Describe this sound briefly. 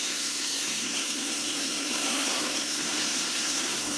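Oxy-fuel torch flame burning with a steady hiss, its tone wavering slowly as the flame plays over rusted steel.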